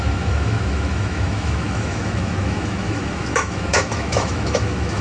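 Steady low rumble with, about three seconds in, two sharp metallic clinks followed by two lighter ones, as from a stainless steel mixing bowl being handled.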